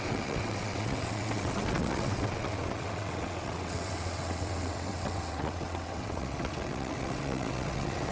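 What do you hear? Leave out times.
Motorcycle-and-sidecar engine running steadily on the move, with heavy wind rushing and buffeting on the microphone.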